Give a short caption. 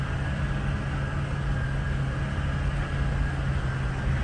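A vehicle driving off-road on a sandy track, heard from inside the cab: a steady low engine and drive hum.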